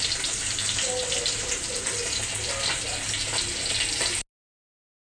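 Oil sizzling and crackling as dried fish (daing) fries: a steady hiss with small pops that cuts off suddenly about four seconds in.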